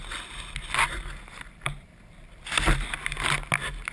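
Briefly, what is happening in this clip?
Water sloshing and bubbling around a diver's camera.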